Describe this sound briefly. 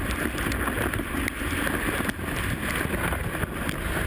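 Dogsled runners sliding over packed snow with wind on the sled-mounted camera's microphone: a steady rushing hiss with faint irregular rattles.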